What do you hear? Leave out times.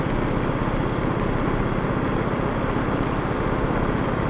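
Motorcycle engine running steadily at road speed, with road and wind noise.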